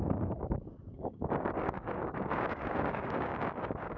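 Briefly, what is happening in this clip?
Wind buffeting the microphone in gusts, with choppy water slapping and splashing against the hull of a canoe under way on a windy lake.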